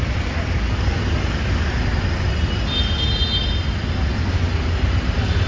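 Steady low rumble and hiss of road traffic, with a faint high horn-like tone about halfway through.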